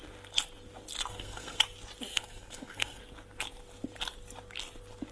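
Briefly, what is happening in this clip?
Close-miked chewing and mouth sounds of someone eating braised pork belly: a dense run of wet clicks and smacks, over a steady hum.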